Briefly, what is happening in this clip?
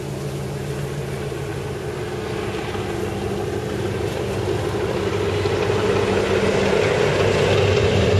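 DF11G diesel locomotive's engine running steadily under load, its low drone growing louder as it approaches.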